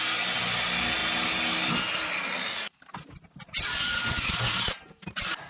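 Circular saw running along a straight-edge guide, cutting a thin sheet: one long run of nearly three seconds that stops abruptly, then a second run of about a second and a brief blip near the end.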